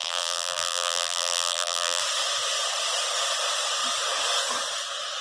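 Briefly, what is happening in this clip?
Ground beef sizzling steadily as it fries in a pot with oil, onion and garlic, stirred with a wooden spoon.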